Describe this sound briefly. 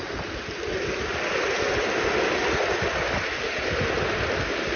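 Gauge 1 live-steam model of an SECR D class locomotive and its coaches running past on garden track.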